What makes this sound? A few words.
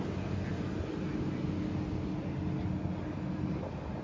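engine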